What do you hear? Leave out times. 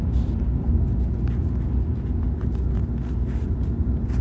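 A car driving along, heard from inside the cabin: a steady low rumble of engine and tyre road noise.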